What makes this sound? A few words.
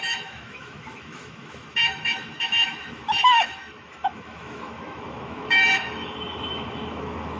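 car horn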